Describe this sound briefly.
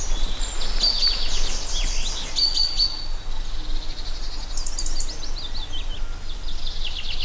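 Small birds chirping and singing outdoors.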